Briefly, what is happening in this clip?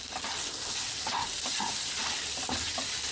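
Wooden spatula scraping and pressing moong dal paste around a nonstick kadai in frequent, irregular strokes, over a steady sizzle of the dal roasting in ghee.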